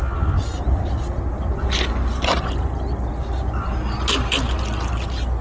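Small motor of a homemade RC boat whining faintly in short spurts, its propeller churning shallow, muddy water, over a steady low rumble. A few sharp clicks come about two and a half and four and a half seconds in.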